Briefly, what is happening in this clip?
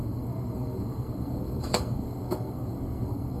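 TIG flash-tacking.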